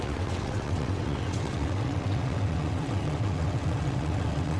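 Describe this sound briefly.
Sterling Acterra line truck's diesel engine idling steadily.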